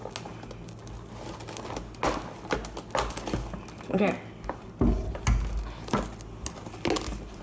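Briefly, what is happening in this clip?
Shaving-cream slime being stirred by hand in a plastic tub: irregular crinkling, squishing and clicks, with a few sharper knocks against the plastic.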